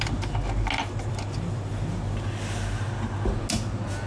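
A few sharp light clicks from small objects being handled on a workbench, a quick double click about a second in and a single one near the end, over a steady low hum.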